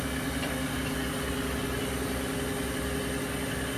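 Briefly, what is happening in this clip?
Fishing trawler's diesel engine running steadily while under way.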